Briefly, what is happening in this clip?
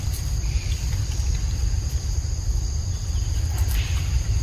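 Insects trilling steadily at two high pitches over a constant low rumble.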